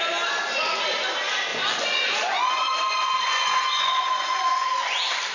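A crowd of spectators, many of them children, cheering and shouting. One high-pitched voice holds a long shout from about two and a half to five seconds in, and a shriek rises in pitch right after it.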